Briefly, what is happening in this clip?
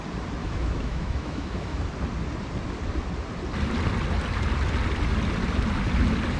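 River water flowing steadily.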